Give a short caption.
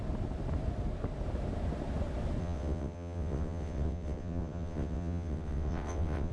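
Stinson light aircraft's piston engine and propeller running steadily at high power during a climb, a deep rumbling drone with a steady held tone, heard inside the cabin with wind noise on the microphone.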